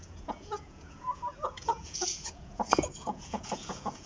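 White roosters in a wire-mesh coop clucking in a few short notes, with scattered clicks and rustles; the sharpest click comes about three seconds in.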